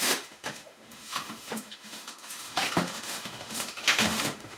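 Cardboard toy box being pulled open by hand: a string of short rustles, rips and knocks of cardboard and paper.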